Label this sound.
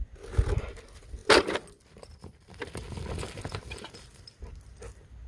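click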